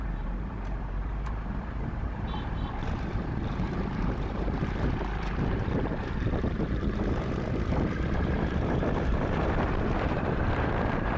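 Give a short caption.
Wind rushing and buffeting over the microphone of a moving motorcycle.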